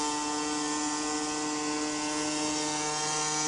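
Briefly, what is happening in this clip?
Radio-controlled airboat's small engine and air propeller running at steady speed with a buzzing, pitched note.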